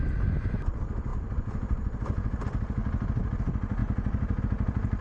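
Honda CRF250 Rally's single-cylinder engine idling with a steady, rapid, even beat. The bike is briefly under way at the start, before the sound changes just under a second in.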